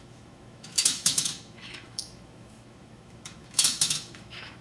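Plastic Connect Four chips dropped into the grid, each clattering down its column in a quick run of clicks: one about a second in and another near four seconds.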